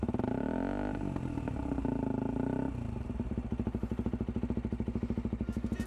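Motorcycle engine running while riding, its note dipping and climbing again about half a second in, then holding steady.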